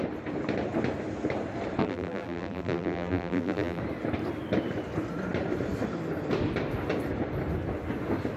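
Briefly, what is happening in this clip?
Many fireworks going off at once: constant crackling and banging from rockets and firecrackers.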